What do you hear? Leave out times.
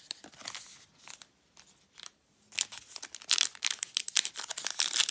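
Foil trading-card pack wrapper crinkling and tearing as it is handled and opened by hand.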